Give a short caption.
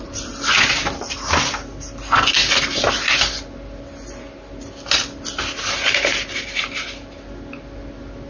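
A sheet of origami paper being handled, folded and creased by hand: irregular crinkling and rustling with sharp scrapes as the folds are pressed down. A faint steady hum runs underneath.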